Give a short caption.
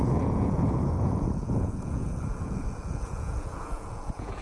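Wind rushing over an action camera's microphone, mixed with the tyre noise of a downhill mountain bike rolling fast along a road.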